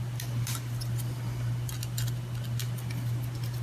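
Small screwdriver turning tiny screws into a glass-fibre micro-quad frame's standoffs: scattered light, irregular clicks of metal on the screws and frame, the sharpest one under a second in, over a low steady hum.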